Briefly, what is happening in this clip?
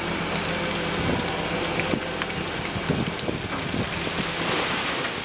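Chum salmon thrashing and splashing in a hauled-in set net, with a steady spatter of water and scattered small splashes, over a faint low hum.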